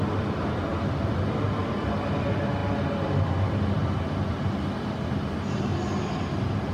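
Steady low hum and whir of an E6 series Komachi shinkansen standing at the platform, its onboard equipment running.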